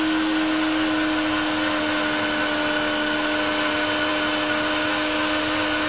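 Electric countertop blender motor running at a steady high speed, blending a cold coffee mix of coffee, milk powder, sugar and cold water. It gives one constant whining pitch.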